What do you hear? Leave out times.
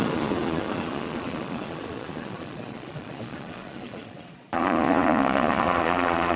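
Jungfraubahn electric rack-railway train running past.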